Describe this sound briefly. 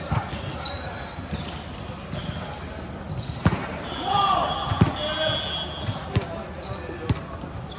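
Indoor volleyball game in a large, echoing hall.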